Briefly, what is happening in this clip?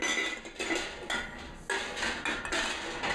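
Glass quart canning jars clinking and knocking against each other and against the enamelware canner pot as they are set into the hot water to sterilize, in a run of irregular clinks, some briefly ringing.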